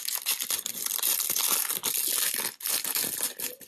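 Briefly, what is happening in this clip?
Foil wrapper of a Panini Select basketball card pack being torn open and crinkled by hand.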